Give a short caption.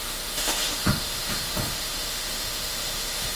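Steady faint electrical hum with a few light knocks and taps from handling a small stain bottle and a wooden rifle stock on a cardboard-covered table.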